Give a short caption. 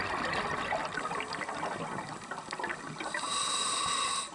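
Scuba diver breathing underwater through a regulator.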